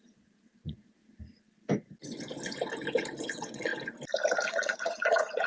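A few footsteps on a wooden floor, then water poured from a ceramic pitcher into a humidifier's water tank, splashing and running steadily for about four seconds before stopping.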